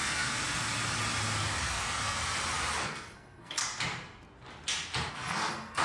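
Cordless drill-driver driving press-washer self-tapping screws into the steel drywall stud profile: one long steady run for about three seconds, then several short trigger bursts.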